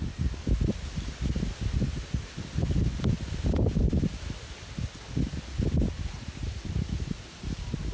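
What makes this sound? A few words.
cough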